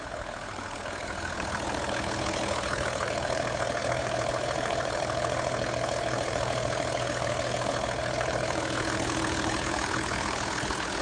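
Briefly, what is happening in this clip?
A short dashboard warning beep.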